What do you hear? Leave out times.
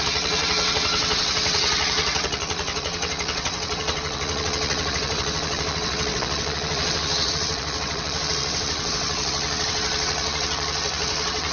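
Large belt-driven sawmill band saw running steadily as a thick timber slab is fed through the blade. Its drive makes an even, engine-like hum with a fast, regular pulse.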